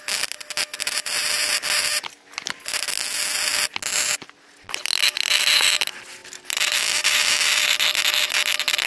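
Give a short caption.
Electric welding arc crackling and sizzling in several runs, stopping briefly between them.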